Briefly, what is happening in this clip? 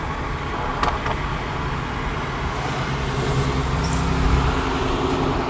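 Infiniti G35's 3.5-litre V6 heard from inside the cabin while driving.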